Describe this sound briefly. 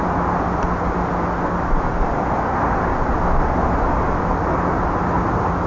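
Distant C&O H-6 No. 1309, a 2-6-6-2 articulated steam locomotive, working hard with its train; the exhaust blends into a steady far-off roar.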